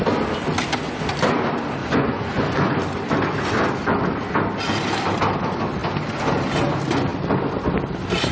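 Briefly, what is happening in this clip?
Heavy construction machine running steadily, with many sharp metallic clanks and crunches over it.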